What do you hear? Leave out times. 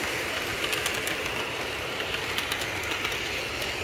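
HO scale model train cars rolling past on the track, a steady rolling rattle with many small clicks.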